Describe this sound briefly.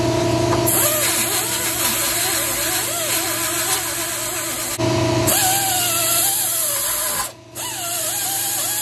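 Pneumatic right-angle die grinder running with a steady whine whose pitch wavers as the small disc is pressed onto and eased off the welds, grinding them flush on the steel frame rail.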